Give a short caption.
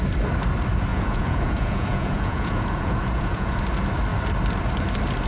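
Steady rain noise over a constant low rumble.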